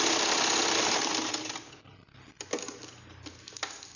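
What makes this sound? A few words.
sewing machine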